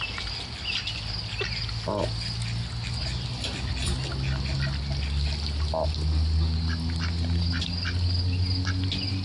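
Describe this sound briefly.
Ducks calling: a few single calls.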